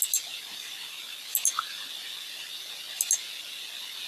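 Three faint computer mouse clicks about a second and a half apart. Each is a quick double tick as the button presses and releases.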